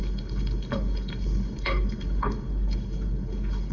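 Wooden spoon stirring cabbage and carrot pieces in a pot of water, knocking against the pot a few times, loudest just under two seconds in and again about half a second later, over a steady low hum.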